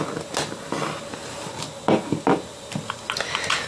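Light clicks and knocks of a plastic bottle of masking fluid and a small dish being handled and set down on a table: a sharper pair of knocks about two seconds in, then a quick run of small clicks near the end.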